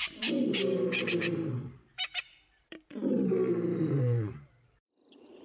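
Two long, deep roars, each about a second and a half, sliding down in pitch at the end, with a few sharp clicks before and between them. The sound cuts off about five seconds in.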